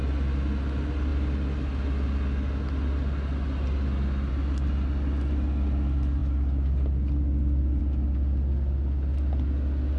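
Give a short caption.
A heavily loaded log truck's engine running steadily under load as it crawls up a muddy slope, a constant low drone.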